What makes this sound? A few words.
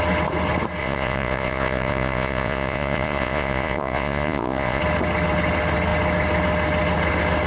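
truck engine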